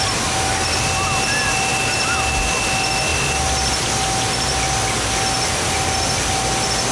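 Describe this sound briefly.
Night insect chorus: crickets chirping in a rapid, even high pulse, over a steady low hum.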